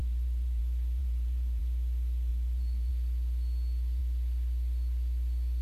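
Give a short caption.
Steady low electrical hum, as from mains hum in the recording chain.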